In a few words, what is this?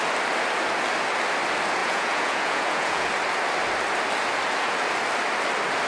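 applause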